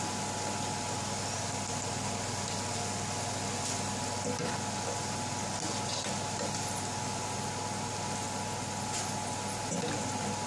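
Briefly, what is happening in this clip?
Potato chips deep-frying in a pan of hot oil, a steady sizzle over a constant hum, with scattered sharp clicks and knocks of a metal spoon against the pan and steel colander.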